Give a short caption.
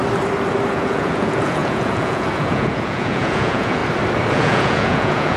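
Steady rushing wind noise on the microphone.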